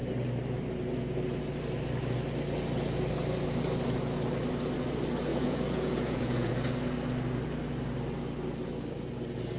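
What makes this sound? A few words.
lawn mower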